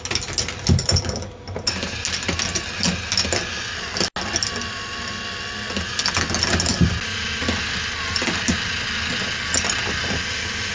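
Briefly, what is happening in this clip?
K'nex ball machine running: plastic balls and parts clicking and clattering along the tracks in many sharp, irregular clicks.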